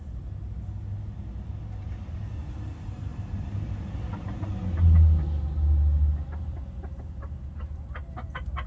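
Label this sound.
chicken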